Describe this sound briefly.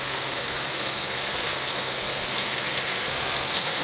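Heavy thunderstorm rain pouring steadily onto roofs.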